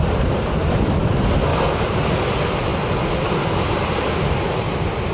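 Wind buffeting the microphone over the steady wash of breaking surf, with the surf swelling louder about one and a half seconds in.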